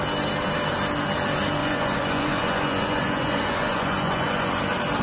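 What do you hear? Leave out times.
Electric nail drill running at a steady speed, its bit filing down a toenail treated for fungus: an even hiss with a thin steady whine over it.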